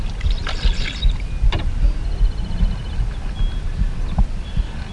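Water splashing and sloshing at a kayak as a large carp on a bow-fishing line struggles beside the boat, over a low rumble. A single sharp knock comes a little under two seconds in.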